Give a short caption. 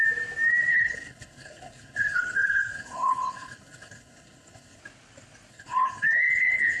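A person whistling a slow tune in long held notes, opening with a rising glide.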